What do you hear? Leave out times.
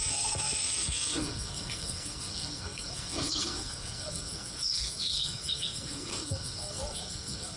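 Outdoor farmyard ambience: a steady high-pitched insect chorus with many bird chirps and repeated poultry clucking.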